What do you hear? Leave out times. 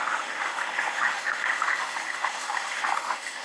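Ghevar batter sizzling and crackling in hot oil in a deep steel pot, a dense, continuous frying hiss.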